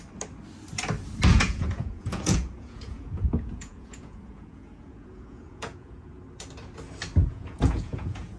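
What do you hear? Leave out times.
Motorhome cupboard and wardrobe doors being opened and shut: a series of separate clicks and knocks.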